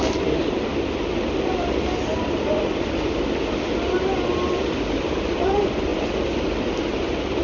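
Steady background hiss with faint distant voices, and a soft rustle of cotton fabric as a khadi cotton sari is unfolded and held up.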